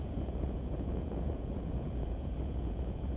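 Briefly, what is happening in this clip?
Steady rushing and buffeting of the airflow over the microphone of a camera mounted on a tandem hang glider in flight: a constant low rumble.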